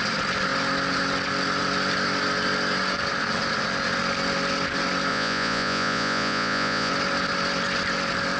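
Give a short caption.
Lambretta SX200 scooter's single-cylinder two-stroke engine running on the move, its note steady for stretches and shifting with the throttle a few times, over a constant rush of wind and road noise.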